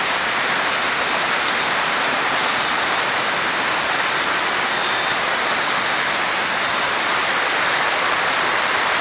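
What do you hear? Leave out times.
A steady, even hiss of outdoor night-time ambience.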